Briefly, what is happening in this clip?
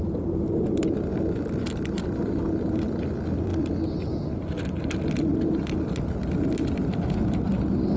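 Cats eating wet food from plastic trays: many small, sharp chewing and lapping clicks over a steady low rumble.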